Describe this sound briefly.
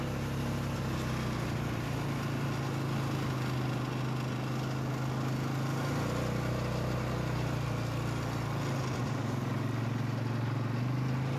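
Polaris 570's single-cylinder engine running steadily as the machine travels along the trail.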